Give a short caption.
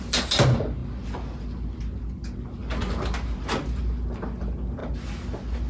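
Handling and movement noises in a room with a steady low hum.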